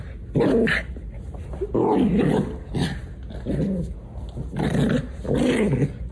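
Small white dog play-growling and barking in short outbursts, about one a second, while being roughhoused.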